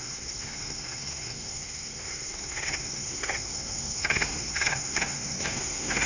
Oakwood swamp autumn boardwalk ambiance SEPTEMBER 23 2022
Here is a recording taken from a boardwalk running through a swamp in Jackson county Illinois. Recorded on Friday September 23 2022 as the season of autumn begins to stir. By now the neo-tropical warblers and other migrants are gone. Leaving the woodpeckers and blue jays and crows. A reflective ambiance of a now dry swamp, slowing down awaiting the arrival of full-on autumn, then winter.
You hear the wind sifting through the branches of the oaks, and hickories and maples, the chattering of woodpeckers, and, since this is the time of year of the harvest, you hear the often dropping of acorns, and hickory nuts, and pieces of hickory nuts and acorns, as the squirrels 30 feet above the swamp get sloppy with their lunch.
Equipment: Zoom F4
Microphones: Neumann KM 184
Rode NT5
Sennheiser MKH 8070
Autumn, swamp, melancholy, nature